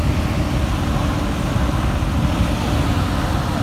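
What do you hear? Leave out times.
Small waves breaking and washing on a shingle shore, with wind buffeting the microphone in a steady low rumble.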